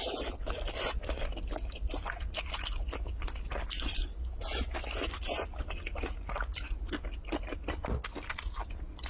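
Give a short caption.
Close-miked eating of spicy flat noodles.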